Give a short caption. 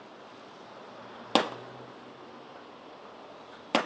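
Tiberius T9 CO2 paintball pistol firing three sharp shots.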